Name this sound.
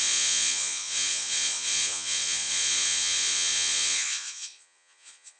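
table saw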